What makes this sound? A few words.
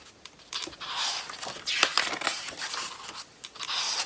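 book pages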